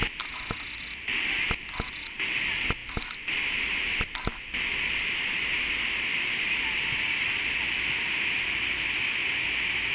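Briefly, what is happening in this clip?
Steady rushing of a wide, low waterfall pouring over a rock ledge across a river.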